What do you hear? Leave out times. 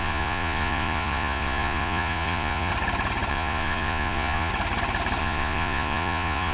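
Swaraj 735 FE tractor's three-cylinder diesel engine running steadily while the tractor, towing a loaded sand trolley, is stuck with its rear wheels dug into loose sand.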